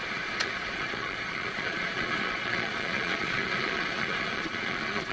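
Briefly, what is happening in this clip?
PYE 39HC valve shortwave receiver hissing with static while tuned between stations.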